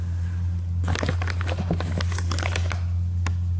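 Handling noise: quick crackles and clicks as a plastic fecal egg counting slide and the recording phone are moved about, with one sharp click about two seconds in, over a steady low hum.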